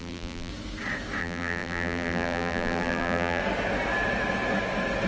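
A Thermomix food processor's motor starting up about a second in and then running steadily at speed, puréeing toasted onion with water and beef stock into a sauce.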